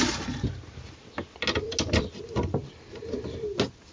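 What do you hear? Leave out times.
Irregular sharp plastic clicks and taps as a speaker grille is handled, lined up and pressed onto a dashboard speaker.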